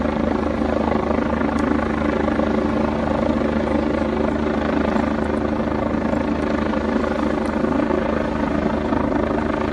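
Rescue helicopter hovering: a steady, even rotor chop over a constant engine drone, unchanging throughout.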